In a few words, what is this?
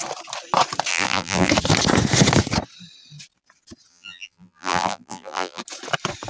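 packaging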